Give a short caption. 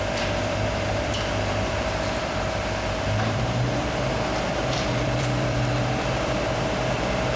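Heavy diesel construction machinery running steadily with a constant whine over the engine note.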